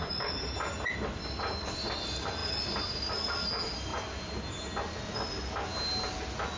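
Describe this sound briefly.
Polybahn funicular car running along its track, heard from on board.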